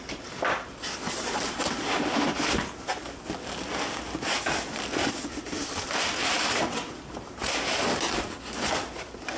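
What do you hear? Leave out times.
Plastic packaging crinkling and rustling, with foam packing scraping, as machine parts are lifted out of a foam-packed cardboard box.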